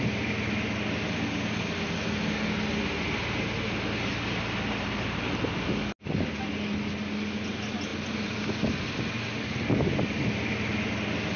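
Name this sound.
cat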